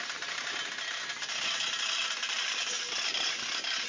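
Outdoor parade and crowd sound played back fast: a dense, high-pitched jumble of hiss with many quick ticks and clinks, and no voices that can be picked out.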